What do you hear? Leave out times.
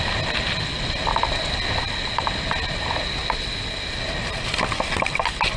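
Bicycle coasting downhill at speed: steady wind and road rumble under a thin, steady high whine.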